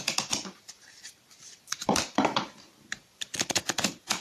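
A deck of laminated oracle cards being bent and riffled, the card edges flicking off the thumb in three quick runs of sharp clicks. The cards are being loosened because they stick together.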